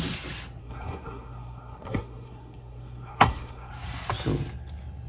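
Light handling noises from hands moving an open inverter and a tape measure: a soft rustle at the start, then two faint clicks more than a second apart and a brief scrape.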